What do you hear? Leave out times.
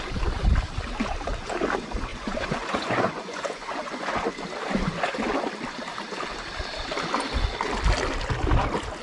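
Sea water splashing and lapping against the rocks in irregular sloshes.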